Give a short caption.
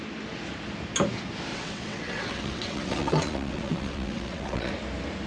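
About five sharp metallic clanks and knocks at irregular intervals inside a steel submarine hull, over a steady low hum.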